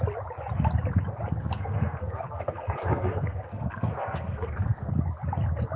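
A strong river current swirling and lapping close by: an uneven rushing with low rumbles and small irregular splashes.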